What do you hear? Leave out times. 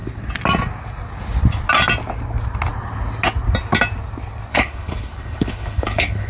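Irregular knocks and clinks of hard objects being handled and struck, about a dozen sharp hits spread unevenly.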